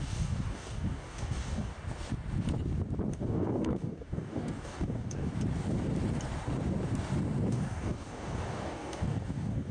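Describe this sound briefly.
Door latch and handle clicking.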